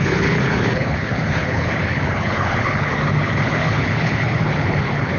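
Steady outdoor market background noise with road-vehicle traffic running through it, dropping slightly in level about a second in.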